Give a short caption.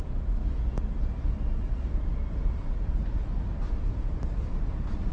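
Steady low rumble of the Sunflower Furano car ferry's engines and hull vibration under way, heard inside the ship, with a faint steady hum and a few faint clicks.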